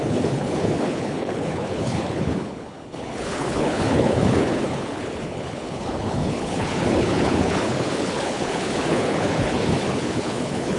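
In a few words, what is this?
sea waves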